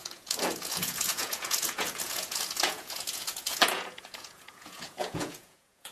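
Thin plastic bag crinkling and rustling in the hands as it is opened, with scattered crackles; the rustling dies down about four and a half seconds in, leaving a couple of small clicks.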